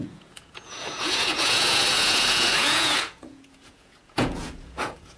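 Ryobi cordless drill spinning up and boring a hole through a small piece of wood for about two seconds, then stopping. A few short knocks follow.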